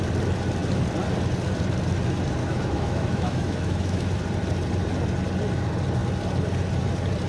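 A passenger ferry's engines droning steadily, with a rushing of wind and water heard on board.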